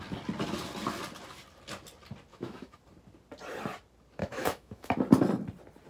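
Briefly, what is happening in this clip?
Plastic shrink-wrap rustling and crinkling, with uneven scrapes and a few sharp strokes, as a wrapped cardboard box of trading cards is handled and opened.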